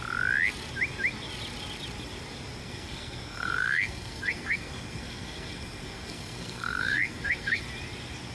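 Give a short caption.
An animal calling over and over.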